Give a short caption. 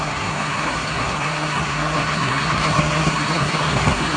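John Deere 7530 tractor's 6.8-litre six-cylinder diesel engine idling at a steady speed, a constant low drone.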